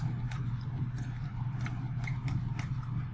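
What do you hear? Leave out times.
Stylus tapping and scratching on a tablet surface while handwriting, a run of small irregular clicks over a low steady hum.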